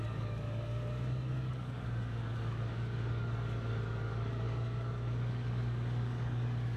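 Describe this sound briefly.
Off-road 4x4 engine running steadily under load.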